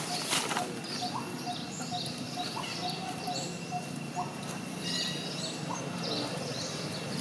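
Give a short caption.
Outdoor ambience of small birds chirping.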